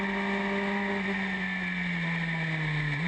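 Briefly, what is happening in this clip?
Historic Formula 3 racing car's engine heard from on board, running hard through the gears.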